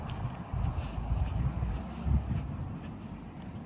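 Wind buffeting a handheld phone's microphone outdoors: a low, uneven rumble that swells in gusts and eases off towards the end.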